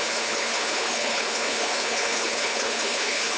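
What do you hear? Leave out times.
KitchenAid Heavy Duty stand mixer running, its wire whisk beating egg whites in a stainless steel bowl as hot sugar syrup is poured in to make an Italian meringue. A steady motor hum and whirr.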